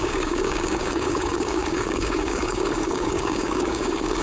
Drinking Fountain at Parc de Monterols in Barcelona
Barcelona, Spain